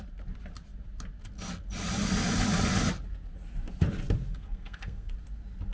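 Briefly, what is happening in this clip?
Footsteps and scattered knocks while walking, over a steady low rumble.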